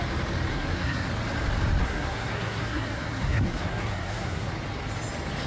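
Busy city traffic: engines of passing cars and heavier vehicles running in a steady noisy wash with a low rumble. The rumble swells about two seconds in and again, more sharply, about three and a half seconds in.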